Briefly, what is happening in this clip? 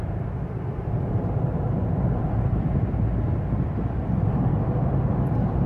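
Steady road and engine noise inside a car's cabin while driving at highway speed.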